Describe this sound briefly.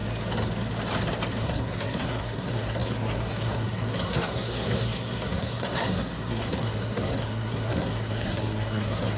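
Diesel engines of a Mahindra 575 DI tractor and a JCB 3DX backhoe loader running steadily while the backhoe digs and loads earth into the tractor trolley.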